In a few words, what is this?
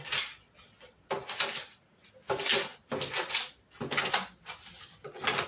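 banknotes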